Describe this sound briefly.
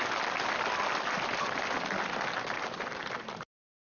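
Studio audience applauding, a dense crackle of many hands clapping that eases slightly.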